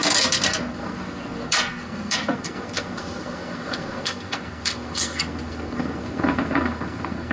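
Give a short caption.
Small Magic Chef microwave oven running with a steady hum while a string of candy-corn Christmas lights inside arcs and crackles under the microwaves.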